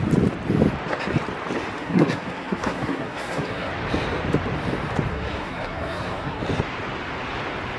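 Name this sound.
garden cart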